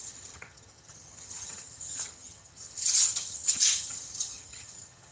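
Sheets of printed paper rustling and crackling as a toddler turns and lifts pages of a stapled stack, with a few louder crackles between about three and four seconds in.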